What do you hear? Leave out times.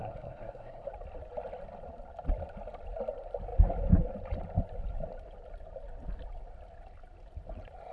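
Muffled underwater water noise around a submerged camera: a steady, wavering wash with a few low thumps.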